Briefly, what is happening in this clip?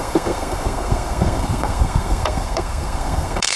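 Wind rumbling on the microphone, with a person breathing and sniffing close to the mic in soft puffs.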